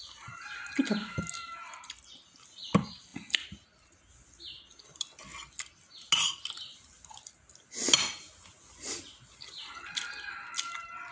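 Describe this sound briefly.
Spoon and fork clinking and scraping on ceramic plates while eating rice and chicken adobo, in scattered sharp clicks.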